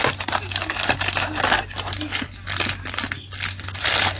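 Thin clear plastic bag around a die-cast toy car crinkling as it is pulled from its cardboard box and handled, with a sharp click about a quarter second in.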